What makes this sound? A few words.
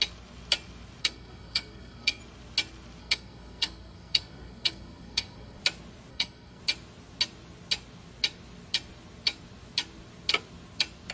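clock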